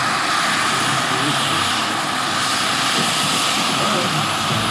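Jakadofsky Pro XL model gas turbine of a large RC scale Cobra helicopter running with a steady whine as the model sets down, its main rotor still turning.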